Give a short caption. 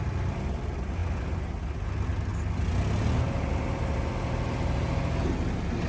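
Tractor diesel engines running steadily as a tractor hauls a trolley across the field.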